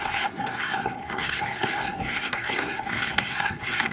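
A spoon stirring flour-and-water gravy in a stainless saucepan, scraping the bottom of the pan in repeated strokes about two a second. The gravy is still thin as it cooks on the burner.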